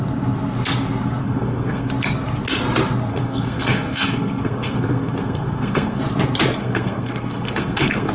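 A person chewing a mouthful of gyro close to the microphone: scattered short wet mouth clicks and smacks, the sharpest a little under 3 seconds in.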